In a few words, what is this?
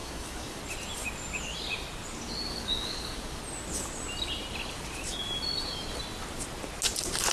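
paper muffin case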